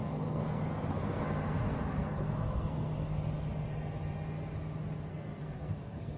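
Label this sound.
engine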